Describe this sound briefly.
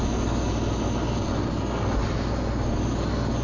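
Steady low machine hum with scattered clicks and crinkles as dried mullet roe is handled in its plastic packaging.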